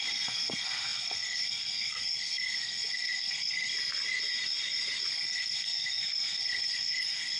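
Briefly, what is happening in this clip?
Night insects calling steadily in a chorus of several high trills at different pitches. The lowest call pulses in an even rhythm throughout, and a few faint clicks are scattered through it.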